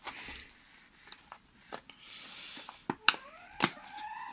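A cardboard box being handled and opened: light rustling, then a few sharp taps and knocks about three seconds in. Near the end a pitched tone rises and then holds steady.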